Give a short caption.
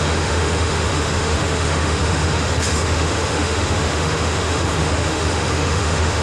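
Steady hiss and low hum of an air traffic control radio recording in a gap between transmissions.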